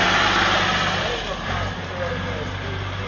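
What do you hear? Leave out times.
A vintage Ford tractor's engine runs steadily under throttle as the tractor drives off.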